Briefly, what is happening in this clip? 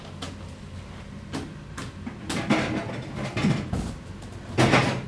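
A puppy scrambling over a fabric dog bed and nosing at the camera: scattered soft bumps, rustles and handling knocks.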